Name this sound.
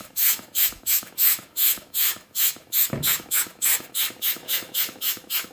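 spray bottle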